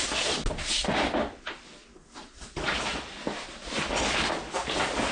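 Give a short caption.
Fabric shower curtain being handled on its rod.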